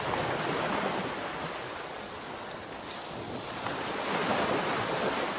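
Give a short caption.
Sea surf: waves breaking and washing up a beach.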